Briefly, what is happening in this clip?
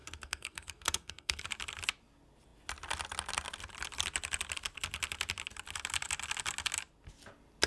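Fast, continuous typing on a Ducky One 2 Mini Year of the Rat hotswap keyboard with lubed JWK Alpaca linear switches and PBT keycaps.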